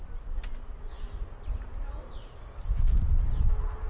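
Plastic row-cover film rustling as it is lifted off the hoops of a raised garden bed, over a low rumble that is loudest about three seconds in.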